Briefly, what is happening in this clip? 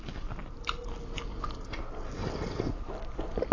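Close-miked eating: biting and chewing with many short wet mouth clicks and smacks and some crunching, as food is eaten by hand.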